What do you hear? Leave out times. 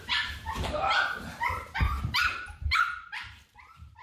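Small dogs barking and yapping in rapid, repeated short barks, over low thumps of movement close by.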